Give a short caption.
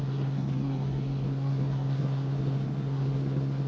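Robinson R44 helicopter in flight, heard from inside the cabin: the steady drone of its six-cylinder piston engine and rotors, with one strong, unchanging low hum under a wash of higher noise.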